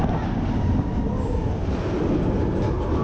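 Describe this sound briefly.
Expedition Everest roller coaster train running along its track with a loud, steady rumble.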